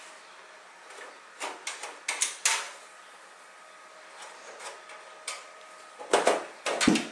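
Side panel of a mid-tower PC case being worked loose and pulled off. A cluster of clicks and knocks comes about one to two seconds in, then a louder clatter of knocks near the end as the panel comes free.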